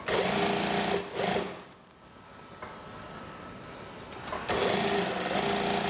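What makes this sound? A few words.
sewing machine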